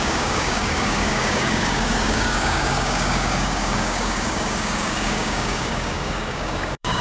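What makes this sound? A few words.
siren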